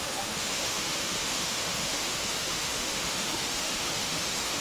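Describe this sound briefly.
Steady rushing of a small waterfall pouring over a sandbag-and-rock weir into a shallow river, with a few light knocks early on.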